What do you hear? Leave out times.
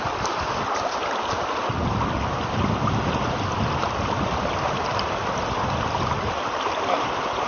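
Rushing river water over rocks.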